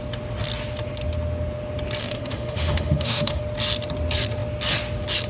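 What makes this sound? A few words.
ratchet wrench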